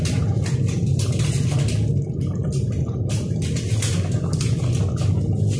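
Chicken adobo sauce bubbling in the pot on the stove, with quick irregular pops and crackles over a steady low hum.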